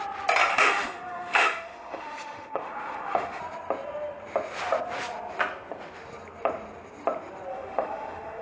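Ridged wooden rolling pin rolling dough thin on a wooden board, knocking against the board about a dozen times at irregular intervals, with a rubbing sound between the knocks.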